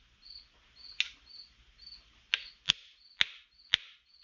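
About seven sharp knocks of a blue-handled tool striking a small engine's carburetor and intake elbow, the blows coming quicker in the second half, to break a long-stuck gasket joint loose.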